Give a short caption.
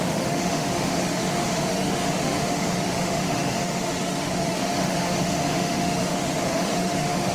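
Kaeser CS 121 100 hp rotary screw air compressor with a rebuilt airend, running unloaded at idle after being switched off load: a steady whine over a low hum.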